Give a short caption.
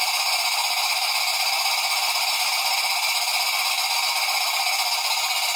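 Jensen 20G model steam engine's exhaust steam hissing steadily through a Steam Demon chuff pot, with the steam valve fully open. The hiss is loud and even, with no distinct chuffing beat.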